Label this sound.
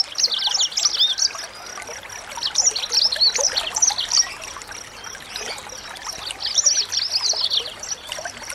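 songbird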